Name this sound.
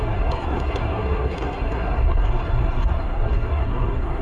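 diesel locomotive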